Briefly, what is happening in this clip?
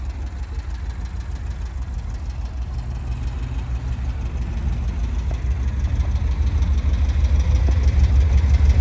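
Classic VW Bus's air-cooled flat-four engine running, heard close up at the open engine bay.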